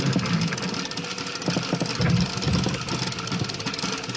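Wind buffeting the microphone in irregular low gusts over the steady rush of a sailing yacht moving through the water.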